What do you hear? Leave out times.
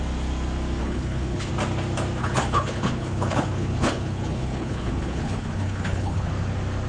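Steady low machine hum from the food truck's equipment.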